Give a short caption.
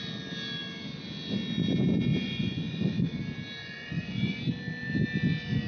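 Electric Parkzone P-47 RC warbird's motor and propeller whining as it flies by.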